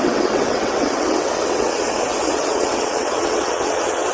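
Steady, even rushing of flowing water with no low rumble under it.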